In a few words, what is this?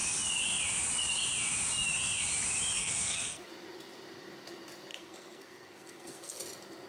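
insects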